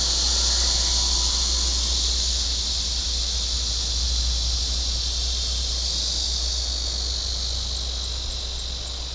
壯圍鄉永鎮村, Yilan County - Bamboo forest
Bamboo forest, Sound wave, Windbreaks, Birdsong sound, Small village, Cicadas sound
Sony PCM D50+ Soundman OKM II